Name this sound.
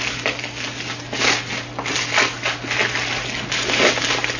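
plastic wrap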